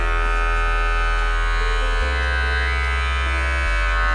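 Wahl Cordless Super Taper hair clipper running unloaded in the hand, a steady electric buzz.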